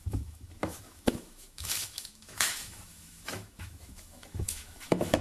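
Hands handling a cardboard box and CD packaging: scattered light knocks and short rustling scrapes.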